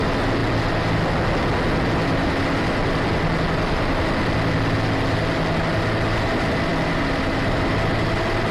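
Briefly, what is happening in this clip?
Military helicopter in flight, heard from inside its cockpit: loud, steady rotor and turbine noise with a faint high whine through it.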